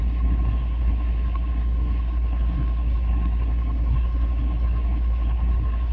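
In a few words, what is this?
diesel engine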